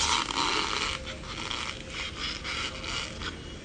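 Metal spoon scraping and scooping dry cornstarch from a plate: one long gritty scrape, then several shorter scrapes.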